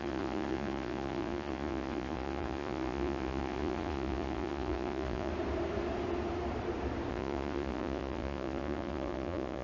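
Airport shuttle train running on the track behind glass platform screen doors: a steady whine over a low rumble, the whine fading about six seconds in as a higher tone rises.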